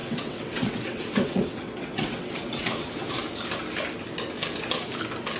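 Wire whisk beating a mayonnaise dressing in a stainless steel bowl: rapid, regular clicks and scrapes of the wires against the metal.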